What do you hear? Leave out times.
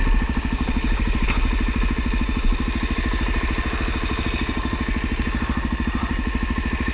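Suzuki DR-Z dual-sport motorcycle's single-cylinder engine pulling in short bursts of throttle over rough ground.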